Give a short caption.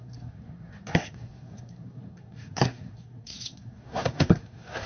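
Long cardboard shipping box being handled and opened.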